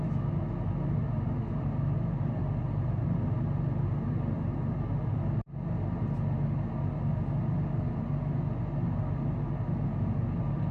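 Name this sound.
vehicle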